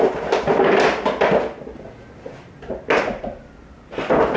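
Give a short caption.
Large plastic whey-protein bag crinkling and rustling in quick bursts as it is handled and a scoop of powder is dug out.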